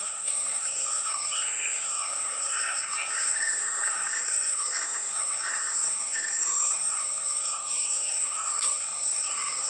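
Forest ambience: a steady high insect whine with short pulsed trills at the start and again about six and a half seconds in, and scattered bird calls. There is one sharp click near the end.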